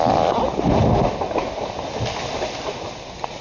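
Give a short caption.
Gas chainsaw running under load in a large felling cut.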